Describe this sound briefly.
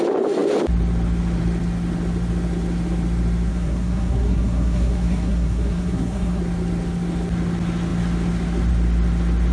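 Engine of a small sailing yacht running steadily under way in a calm.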